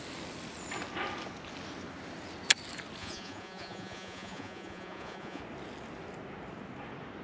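Steady outdoor background noise with a short rustle at the start and a single sharp click about two and a half seconds in.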